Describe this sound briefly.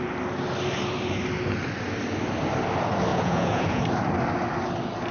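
Highway traffic driving past.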